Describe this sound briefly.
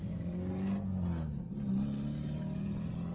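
Car engines running close by.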